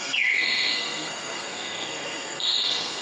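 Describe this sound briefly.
Forest ambience: a steady high insect hiss.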